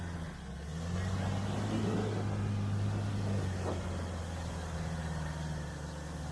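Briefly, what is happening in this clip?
Nissan Navara pickup's engine pulling hard up a steep rocky climb, the revs surging and easing several times, with a few sharp knocks mixed in.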